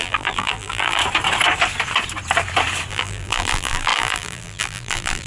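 Rusty galvanized iron sheet being worked into shape: bending and handling of the thin metal sheet, then a hammer tapping along the fold. It comes as a run of sharp, irregular metallic taps and clicks, loudest in the second half.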